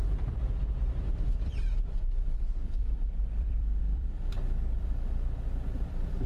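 Steady low rumble of a van driving, heard inside the cabin, with wind buffeting the microphone.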